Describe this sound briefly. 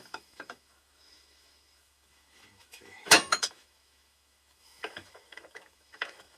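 Scattered metal clinks and knocks from a universal joint and its bearing cap being worked loose in a bench vise.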